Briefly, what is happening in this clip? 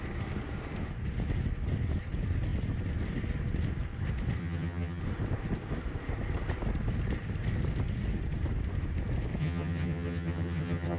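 Wind rushing over an action camera's microphone on a moving mountain bike: a loud, steady rush that runs unbroken.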